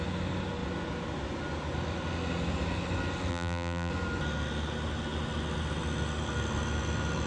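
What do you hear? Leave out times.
Small farm tractor's diesel engine running steadily as it works a flooded rice paddy.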